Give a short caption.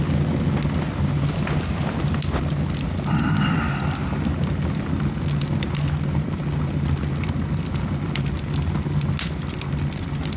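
Wood fire crackling in a fireplace: scattered sharp pops and snaps over a low steady hum.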